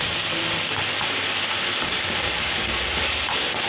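Minced beef with onion and spring onion sizzling steadily in a stainless steel frying pan. A spatula stirs it, with a few light scrapes against the pan.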